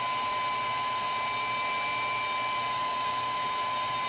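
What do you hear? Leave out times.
A steady high-pitched whine over an even hiss, from a small motor or electrical equipment running.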